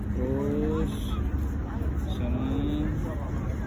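Busy street ambience: a steady low rumble of road traffic, with brief snatches of passersby's voices about half a second in and again near three seconds.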